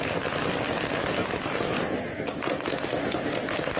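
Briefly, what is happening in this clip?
Sustained heavy gunfire: a dense, unbroken crackle of rapid shots.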